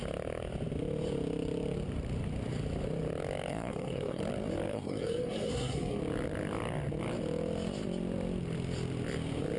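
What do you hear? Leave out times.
Dirt bike engine heard from the rider's helmet camera while riding a rough trail, its note rising and falling over and over with the throttle. Wind rush and the clatter of the bike over the ground run underneath.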